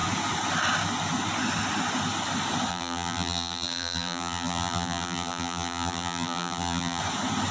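Steady background noise with no clear source, and a faint short sound about three and a half seconds in.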